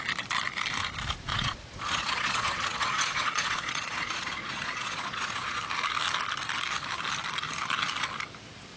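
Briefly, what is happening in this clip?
Hand-turned spice mill grinding seasoning over a raw steak.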